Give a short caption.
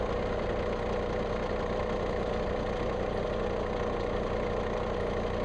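Common-rail diesel engine idling steadily.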